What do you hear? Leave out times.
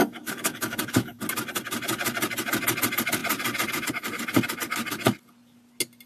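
Kitchen knife chopping vegetables on a plastic cutting board: irregular single knife strikes.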